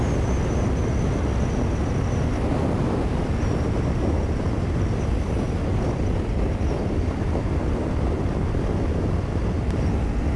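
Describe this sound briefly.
Heavy wind rush over the microphone with the 2024 Kawasaki Ninja 500's parallel-twin engine running at a steady highway cruise.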